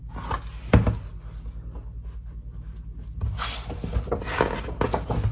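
Handling of a hardcover picture book: a sharp knock about half a second in, then paper rustling for about two seconds near the end as a page is turned.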